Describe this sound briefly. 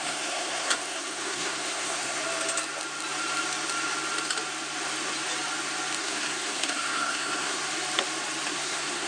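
TIG welding on a steel-tube frame: a steady hiss and electrical hum with scattered crackling, heard over the steady noise of a busy fabrication shop.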